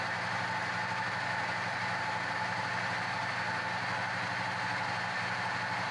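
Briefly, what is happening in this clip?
Yamaha V-Star Classic's air-cooled V-twin engine idling steadily.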